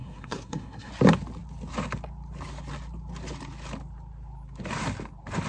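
Leafy plant stems rustling and scraping on the cardboard floor of a cardboard box trap as they are laid out by hand, in a string of short rustles with one louder thump about half a second in.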